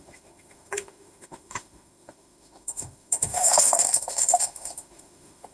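A cat paws at a pink plastic toy ball and bats it against a wicker basket. The ball rattles and scrapes for about a second, roughly three seconds in, after a few faint taps.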